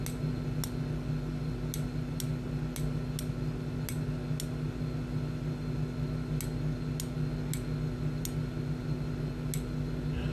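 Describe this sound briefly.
Opened micro switch with its cover removed, its leaf-spring contact snapping over as the actuator is pressed and released.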